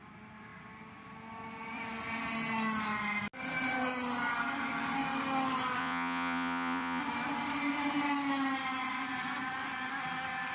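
Racing go-kart engines going past on a street circuit: several high, whining engine notes build about one and a half seconds in, stay loud with slightly wavering pitches, and fade near the end. There is a split-second dropout in the sound a little before three and a half seconds in.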